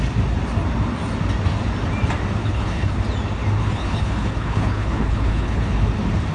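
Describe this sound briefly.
Hopper wagons of a Class 66-hauled freight train rolling past at low speed, a steady low rumble of wheels on rail.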